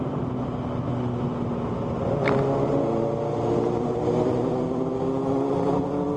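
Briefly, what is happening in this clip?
Motorcycle engine heard from on board while riding in traffic, rising in pitch as it accelerates through the gears and dropping back at each change.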